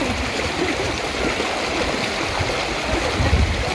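Shallow, rocky mountain stream rushing steadily over stones.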